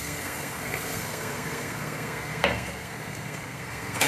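Besan-coated peanuts, just tipped into hot oil in an iron kadhai, sizzling steadily as they fry. A metal clink comes about two and a half seconds in, and a louder scrape of metal against the pan comes near the end.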